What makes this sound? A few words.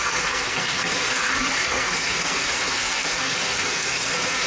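water tap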